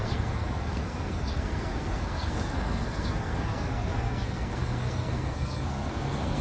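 Open-air city ambience: a steady low rumble with small birds chirping briefly every half second or so.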